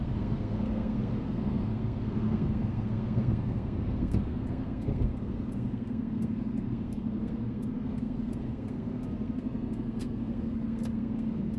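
Car cabin noise while driving on a freeway: the steady low rumble of engine and tyres on the road, with a steady drone underneath, heard from inside the car. Faint light ticks come in from about four and a half seconds in.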